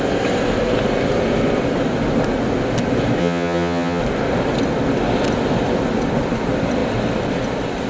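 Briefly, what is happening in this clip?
Car engine and road noise heard inside the cabin as the car pulls out and picks up speed.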